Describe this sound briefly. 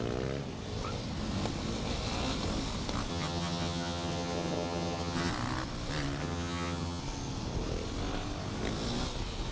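Off-road motorcycle and quad engines running on a group street ride, heard from the rider's own machine over wind noise.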